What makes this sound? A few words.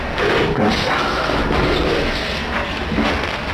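voice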